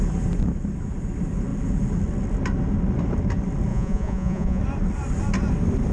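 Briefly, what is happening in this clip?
Wind rushing over a bike-mounted camera microphone at racing speed of about 42 km/h, with tyre and road noise from the bicycle in a criterium group.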